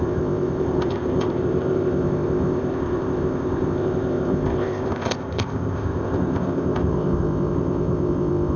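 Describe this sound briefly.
Car driving, heard from inside the cabin: steady engine hum and tyre noise, the engine pitch rising and stepping as the car speeds up and changes speed. A few sharp knocks break through.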